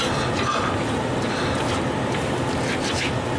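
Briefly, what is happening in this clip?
Kitchen knife slicing pork belly on a plastic cutting board: a few scattered soft taps and clicks of the blade meeting the board.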